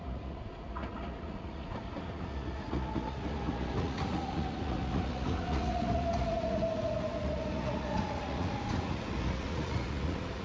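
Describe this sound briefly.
Electric metro train running.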